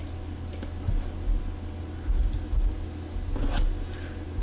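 A few faint, scattered clicks of a computer keyboard and mouse as a value is typed and clicked into, with a small cluster near the end, over a low steady hum.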